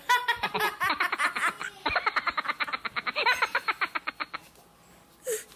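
A girl laughing hard in quick repeated bursts. The laughter stops about four and a half seconds in, and one short sound follows about a second later.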